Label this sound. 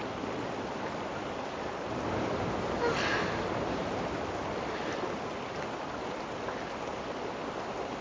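stream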